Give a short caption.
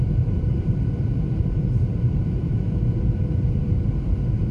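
Boeing 737-800's CFM56-7B turbofan engines and airflow heard from inside the cabin on approach to landing: a steady, loud, low rumble with several steady engine tones humming over it.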